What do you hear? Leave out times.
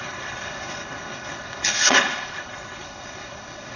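A single slingshot shot.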